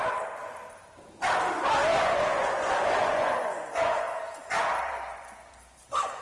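Dogs barking loudly in a hard-walled, tiled room, the barks echoing. The barks come in bursts: one at the start, a long overlapping run about one and a half seconds in, then shorter bursts toward the end.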